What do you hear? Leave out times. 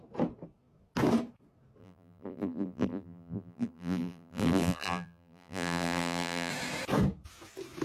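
Short handling sounds cut one after another with dead silences between: rice pouring into a clear plastic bin, plastic clicks and knocks as a folding foot-bath tub is handled, and cleaning powder pouring into a toilet bowl.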